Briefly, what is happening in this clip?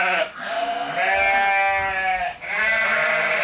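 Farm animals bleating.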